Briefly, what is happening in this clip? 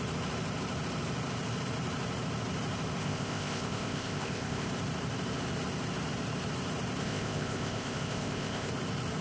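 Six-cylinder Kirloskar diesel generator set running steadily with no electrical load.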